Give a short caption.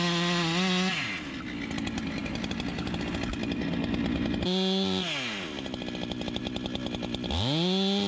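Large two-stroke chainsaw with a long bar cutting the face notch into a 26-inch Douglas fir. The engine revs up and falls back again and again as the saw goes into and out of the cut.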